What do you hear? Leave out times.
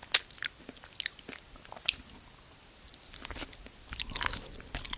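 Close-miked chewing of a dense, fudgy wagashi (Japanese bean-paste sweet): rapid irregular wet clicks and smacks of the mouth and lips.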